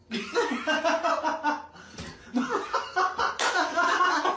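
A person laughing hard in quick repeated bursts, starting about a third of a second in.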